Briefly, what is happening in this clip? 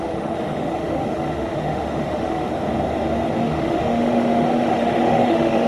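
Steady city traffic rumble rising from the street below.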